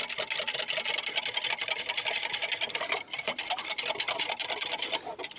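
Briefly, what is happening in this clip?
A metal utensil beaten fast in a glass measuring jug to mix water, yeast and olive oil, making a quick, steady clinking against the glass.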